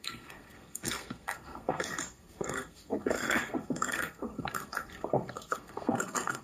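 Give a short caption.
Close-up mouth sounds of a person eating: chewing, biting and lip smacks over fried boiled eggs and noodles.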